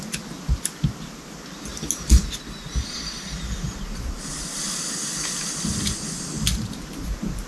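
Scattered small clicks and taps of hard parts being handled while an RC car differential is assembled by hand, with one sharper knock about two seconds in and a brief soft rustle in the middle.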